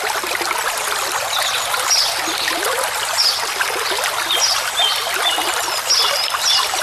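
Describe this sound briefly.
Water trickling steadily over the pebble bed of a shallow landscape stream between boulders. Runs of short, high chirps come and go over it.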